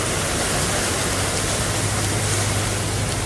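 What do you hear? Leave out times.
Steady rushing and splashing of deep floodwater and heavy rain as vehicles wade through a flooded street.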